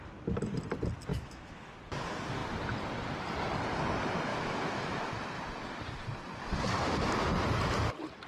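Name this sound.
wind and water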